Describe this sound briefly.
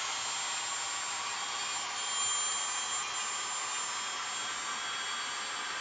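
Loud, steady high-pitched whine over a rushing hiss from a machine being run for work nearby.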